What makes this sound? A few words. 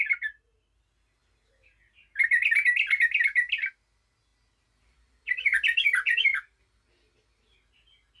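bulbul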